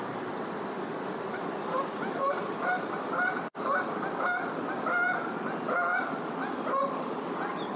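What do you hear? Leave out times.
Canada goose honking in a long series of calls.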